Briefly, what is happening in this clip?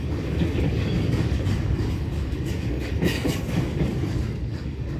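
Double-stack intermodal freight train's well cars rolling past close by.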